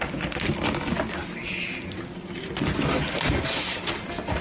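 Cardboard box being handled and opened by hand: irregular rustling and scraping of the cardboard flaps, with a sharp knock about three and a half seconds in.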